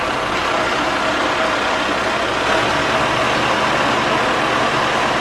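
Sailboat's inboard engine running steadily at low revs.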